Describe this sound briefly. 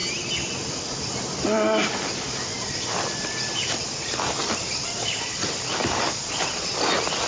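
Jungle ambience with a few rising bird chirps.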